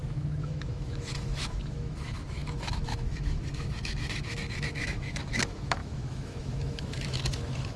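Fillet knife cutting through a cero mackerel on a cleaning table, several short scraping strokes of the blade along the fish, over a steady low rumble.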